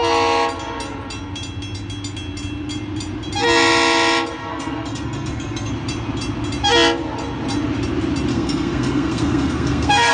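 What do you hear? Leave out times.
Diesel freight locomotive's air horn sounding for a grade crossing.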